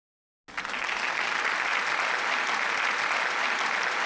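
Applause: many hands clapping at a steady level, starting suddenly out of dead silence about a second in.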